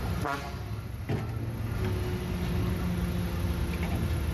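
Diesel engines of a working excavator and dump trucks running steadily. A short, loud pitched call sounds about half a second in, and a knock follows about a second later.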